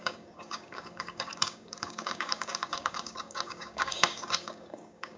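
A toothpick and small clear plastic container of shampoo being handled: quick, irregular clicks and taps against the plastic, with a louder knock about four seconds in.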